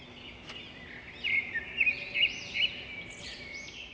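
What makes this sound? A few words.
bird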